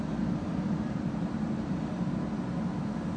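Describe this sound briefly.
JCB 3DX backhoe loader's diesel engine running steadily while the backhoe digs mud.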